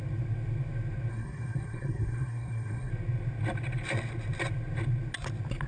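A car driving on a snow-covered road, heard inside the cabin: a steady low rumble of engine and tyre noise. Several sharp clicks come in the second half, the last few close together near the end.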